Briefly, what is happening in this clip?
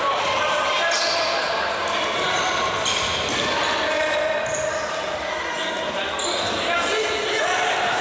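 Futsal ball kicked and bouncing on a wooden hall floor, with players and spectators calling out throughout; everything echoes in the large hall.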